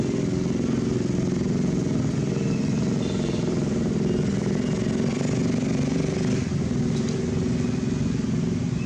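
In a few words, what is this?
engine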